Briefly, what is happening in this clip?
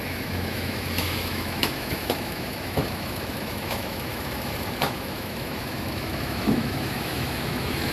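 Truck engine running steadily with a low hum, with a few short knocks through it.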